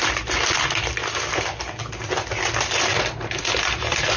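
Small paper gift bag crinkling and rustling in the hands as it is opened, in irregular crackles with a louder burst about three seconds in.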